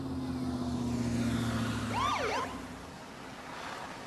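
Police car siren giving a short whoop of quick rising and falling sweeps a little over two seconds in, over a steady low hum that fades out soon after.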